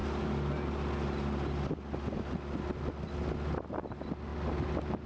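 Motorboat engine running steadily under way, with wind buffeting the microphone; the wind gusts hardest through the middle of the stretch.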